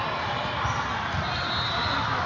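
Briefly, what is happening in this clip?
Steady din of an indoor volleyball tournament in a large, echoing hall: many voices at once, mixed with volleyballs being struck and bouncing on the courts.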